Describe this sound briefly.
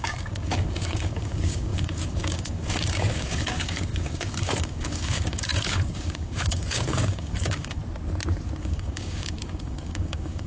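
Wood fire crackling and popping inside an adobe hearth, with burning sticks clattering and scraping as they are shifted with stick tongs.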